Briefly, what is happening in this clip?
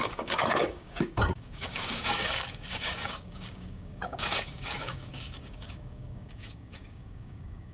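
Scattered knocks and clatters of kitchen handling.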